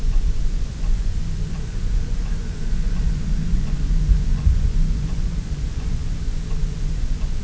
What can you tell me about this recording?
Soundscapes > Indoors
OM-08 vs EM272 indoor - EM272 version
Indoor mic comparison : Rycote OM-08 vs Clippy EM272 – EM272 version. For my friend Nico and all of you who might be interested, here is a microphone comparison between Rycote OM-08 and Micbooster Clippy EM272. This is the EM272 version, recorded in a quiet bedroom of a modern flat, with double glazing windows, while kids were running upstairs,. The pulse noise is a Maneki Neko (Japanese cat doll moving its arms, symbolizing good fortune in several Asian cultures). Mics were placed about 36cm apart. Recorded with zoom H5Studio at its full gain.
Clippy, EM272, bedroom, Indoor, comparison